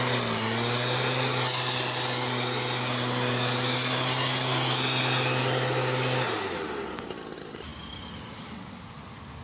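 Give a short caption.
Stihl backpack blower engine running steadily at high throttle.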